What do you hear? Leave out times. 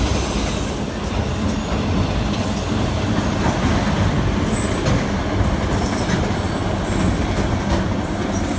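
A freight train of autorack cars rolling past, with a steady loud rumble of steel wheels on the rails that holds throughout and high-pitched wheel noise on top.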